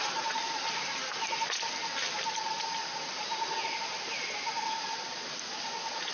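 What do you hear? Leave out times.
Outdoor ambience: a faint wavering tone that keeps breaking on and off, with a few small chirps and scattered light clicks.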